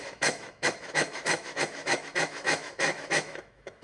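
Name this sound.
file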